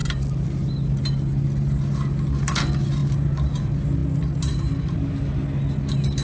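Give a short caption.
Light metallic clicks and clinks at irregular intervals as the wire fan guard, a wire and cable ties are handled, over a steady low hum.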